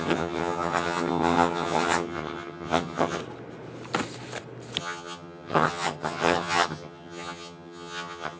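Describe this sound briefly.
Wrapped trading-card packs rustling and crinkling as they are pulled out of a cardboard hobby box and set down in stacks, with scraping and light taps of cardboard against the table.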